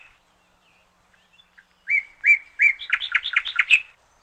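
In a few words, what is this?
bird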